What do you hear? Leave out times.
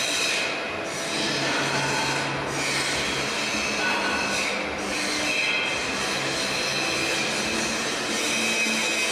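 Electric multi-rip circular saw machine (Perun MDS-170, twin 45 kW motors) sawing a squared cant into a beam and edged boards: a steady high-pitched whine of the blades in the cut, dipping briefly now and then, over a lower motor hum.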